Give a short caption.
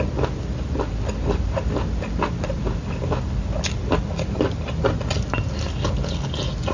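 Close-miked chewing and crunching of a mouthful of rice with shrimp and petai (stink bean) sambal, with wet mouth clicks.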